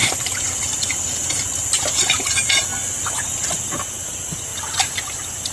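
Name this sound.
metal bar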